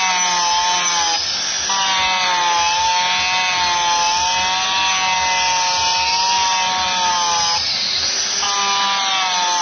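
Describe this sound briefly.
Electric angle grinder with a sanding disc running against a wooden knife handle, its motor whine wavering up and down in pitch as it is pressed on and eased off.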